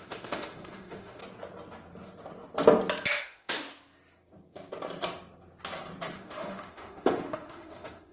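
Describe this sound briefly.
Irregular clicks, knocks and scraping of hands and a small tool handling the plastic housing and blower wheel of a ceiling exhaust fan, with several louder knocks scattered through.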